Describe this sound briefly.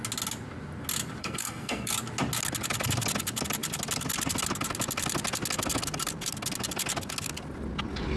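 Hand ratchet with a T55 Torx socket clicking as it backs out a brake caliper mounting bolt.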